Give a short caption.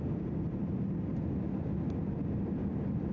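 Steady cabin noise inside an Airbus A320-200 on final approach: a low, even drone of engines and airflow with a faint steady hum.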